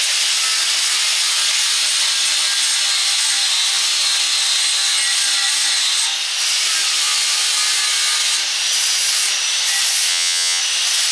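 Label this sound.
angle grinder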